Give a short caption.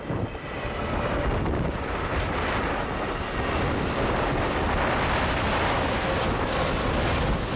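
Jet engines of an Airbus A320neo on final approach, growing louder as it passes, under heavy storm wind buffeting the microphone.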